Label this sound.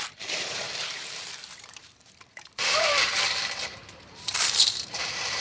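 snail shells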